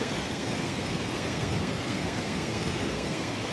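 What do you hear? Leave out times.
A waterfall pouring over rocks: a loud, steady, unbroken rush of falling water.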